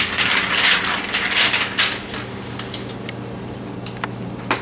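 Thin protective plastic film being peeled off a new laptop LCD panel and crinkled: a dense crackle for about two seconds, then a few light clicks as the panel is handled.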